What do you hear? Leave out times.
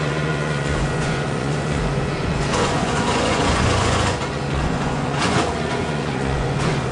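Brown Tree Cutter heavy-duty rotary cutter, with four blades spun off the tractor's PTO, running behind the tractor engine as a steady hum.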